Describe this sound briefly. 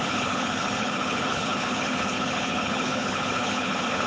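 Steady, unbroken drone of spray-booth machinery, a fan-like hum with several fixed tones over a rushing hiss, with the compressed air of a spray gun in use.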